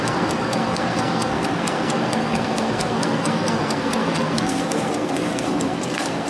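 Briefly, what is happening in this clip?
Mechanical wind-up kitchen timer ticking steadily and evenly as it counts down, over a steady hiss.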